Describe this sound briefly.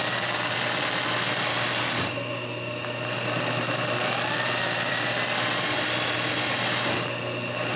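Singer 20U zigzag sewing machine doing machine embroidery in three spurts, each starting with a rising whine as it gathers speed; between spurts its motor keeps humming steadily, with a few single clicks.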